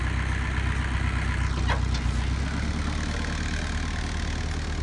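Tow truck engine idling steadily, with one short knock about two seconds in.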